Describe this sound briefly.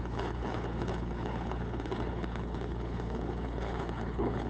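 Stick-welding arc crackling as a 5/32-inch E8010 cellulose rod burns, over the steady hum of a Lincoln SAE 300 engine-driven welding machine running under load.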